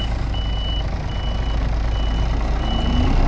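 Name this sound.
truck engine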